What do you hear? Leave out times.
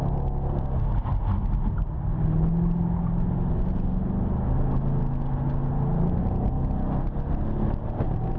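Car engine heard from inside the cabin, rising and falling in pitch with throttle and gear changes as the car is driven hard through a cone course.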